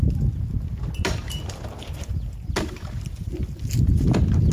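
Sharp blows of a hand tool swung overhead and striking, three of them about a second and a half apart, over a low rumble that grows louder near the end.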